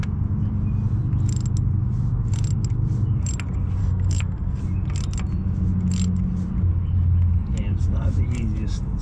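Quarter-inch drive ratchet clicking in short, irregular runs as it turns the crankshaft position sensor's small retaining bolts, with light metal tool clatter, over a steady low hum.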